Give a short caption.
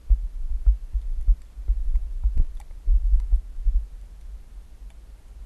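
Low, irregular thumping rumble on the microphone, the kind made by the camera being jostled and buffeted, with a few faint clicks.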